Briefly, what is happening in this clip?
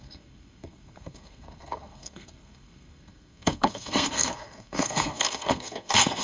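Toy packaging being torn open and crinkled by hand.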